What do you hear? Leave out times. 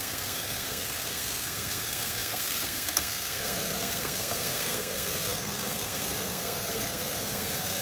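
Marinated pork neck sizzling in a wok as it is stirred.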